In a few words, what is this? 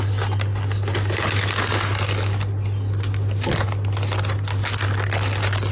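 paper bag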